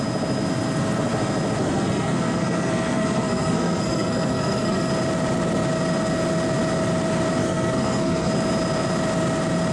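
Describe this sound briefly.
Steady drone of a small aircraft's engine heard from inside the cabin.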